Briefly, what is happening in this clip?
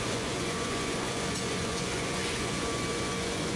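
Steady, loud machinery noise of a furniture factory floor, with a constant hum at two pitches running under it.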